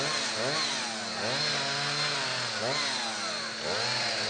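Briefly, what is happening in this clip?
Gas chainsaw idling steadily.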